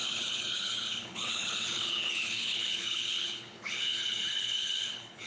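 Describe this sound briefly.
Piglet squealing loudly while held and restrained for an injection.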